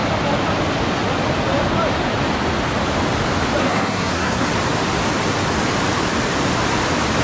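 Fast-flowing stream water rushing steadily, a loud, even hiss of running water.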